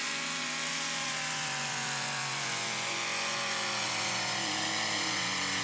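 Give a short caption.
Small pickup truck engines running at high revs under load, each pulling a weight sled.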